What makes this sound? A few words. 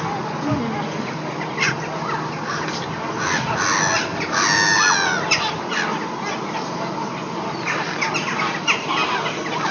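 flamingo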